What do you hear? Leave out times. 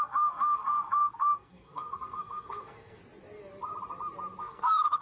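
Zebra doves (perkutut) cooing.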